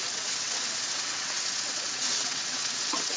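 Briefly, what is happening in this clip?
Two handmade hamburger patties sizzling on a hot flat-top griddle, a steady hiss of frying meat.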